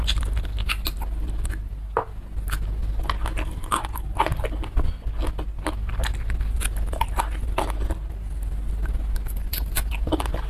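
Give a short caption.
Close-miked eating: wet chewing with frequent crisp, irregular crunches as a person bites and chews raw green petai and young jengkol beans with rice and boiled fish.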